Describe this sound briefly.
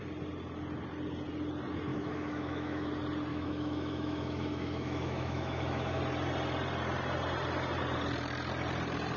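A steady mechanical hum that holds one pitch throughout.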